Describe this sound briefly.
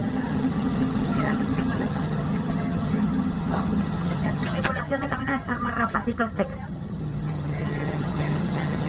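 Airliner jet engines heard from inside the cabin while taxiing after landing.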